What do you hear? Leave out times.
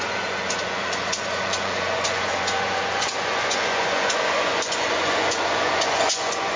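Four-axle diesel-electric freight locomotive, Vermont Rail System 208, passing at low speed, its engine growing louder as it comes alongside. Sharp clicks from the wheels on the track come through all the while.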